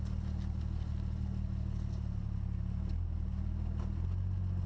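Off-road vehicle's engine running steadily at low revs, its pitch shifting slightly about three seconds in.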